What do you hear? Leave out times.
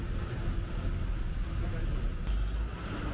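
A KSRTC bus running on the road, heard from inside the passenger cabin as a steady engine and road rumble.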